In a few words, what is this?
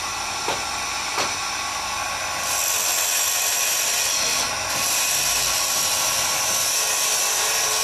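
wood lathe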